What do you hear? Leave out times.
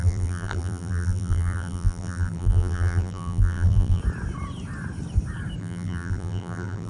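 Crows cawing over and over in a long run of short calls.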